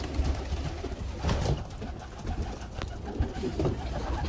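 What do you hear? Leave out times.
Domestic pigeons cooing, with a few sharp clicks among them.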